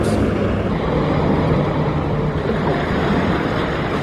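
Small waves lapping and washing onto a shoreline, a steady surf noise with no sharp events.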